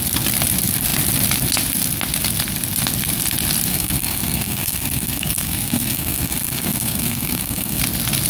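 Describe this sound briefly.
Bonfire of dry palm fronds burning: frequent sharp crackles and pops at irregular moments over a steady rushing hiss of flame.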